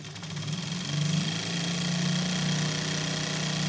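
Industrial sewing machine running steadily, sewing a line of long stitches with the stitch length set to its largest (5) for gathering fabric. It picks up speed and gets louder about a second in, then runs on at an even pace.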